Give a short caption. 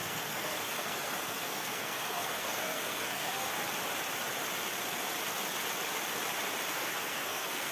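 Heavy rain and strong wind, with waves breaking on the shore, blending into one steady, loud rushing noise.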